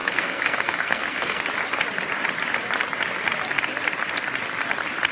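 Audience applauding: many hands clapping, with sharp claps close by.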